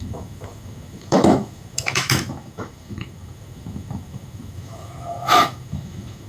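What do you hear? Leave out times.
Handling noises.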